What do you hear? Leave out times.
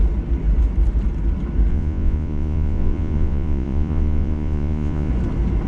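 Jet airliner cabin noise while taxiing: a steady low rumble from the engines at taxi power and the wheels rolling over the apron, heard from inside the cabin, with a faint steady whine above it.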